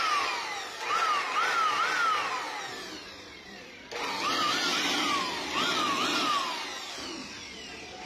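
Handheld electric blower triggered in quick repeated bursts, its motor whine climbing fast and sinking back each time, about two bursts half a second in two groups separated by a short lull, over a rush of air.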